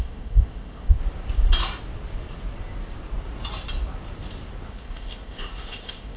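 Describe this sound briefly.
Metal cookware and utensils being handled.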